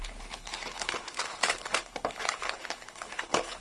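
Foil trading-card pack wrappers crinkling as they are handled and drawn out of a cardboard box: a quiet, irregular run of small crackles.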